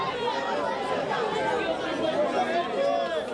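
Crowd of spectators chattering and calling out, many voices overlapping in a steady babble.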